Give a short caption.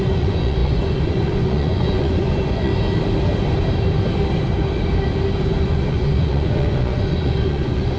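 Freight train of Norfolk Southern covered hopper cars rolling past: a loud, steady rumble of wheels on rail, with a continuous tone held over it.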